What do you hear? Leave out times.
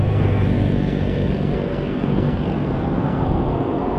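Road traffic: car and truck engines running and passing on a multi-lane road, heard from a moving electric scooter. A steady noise throughout.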